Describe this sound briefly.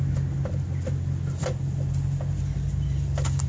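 A screwdriver fastening the screws on the plastic motor cover of a GTO PRO SL2000B slide gate opener: scattered light clicks and ticks.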